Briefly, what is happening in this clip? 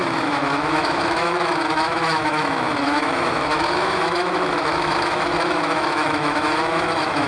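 Electric motors and propellers of an FPV tilt drone in flight, heard from on board: a whine whose pitch rises and falls continuously with the throttle.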